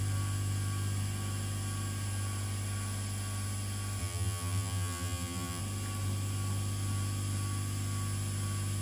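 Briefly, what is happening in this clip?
Union tool and cutter grinder running, its motor and grinding wheel giving a steady hum with a few faint steady higher tones.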